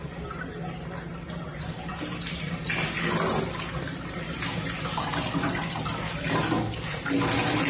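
Tap water running into a kitchen sink while dishes and pans are washed by hand, with knocks and clatter of dishes against the sink, the loudest near the end.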